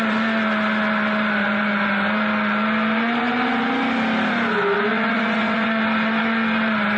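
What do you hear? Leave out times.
FPV quadcopter's electric motors and propellers whining steadily, heard from the quad's onboard camera. The pitch drifts up and down a little with throttle, with a brief swoop in pitch late on.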